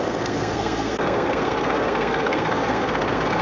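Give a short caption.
Firefighting helicopters flying overhead: steady rotor and turbine engine noise, which changes abruptly several times.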